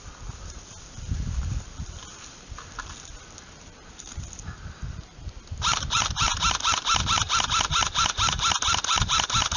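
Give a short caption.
Dry bracken rustling faintly.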